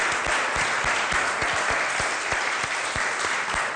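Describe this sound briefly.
Audience applauding.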